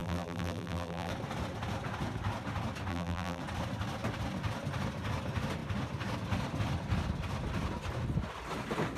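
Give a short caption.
Hoover OPH616 and Candy Grand'O Plus GOF 472 washing machines spinning with bricks loaded in their drums: a loud, continuous clatter of knocking and banging as the unbalanced drums slam and the cabinets jolt.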